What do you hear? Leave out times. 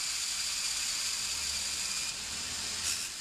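Motorised Lego Technic drivetrain running: plastic gears and engine pistons whirring with a steady high hiss and a thin whine.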